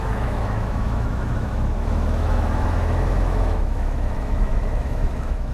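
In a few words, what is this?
motorcycle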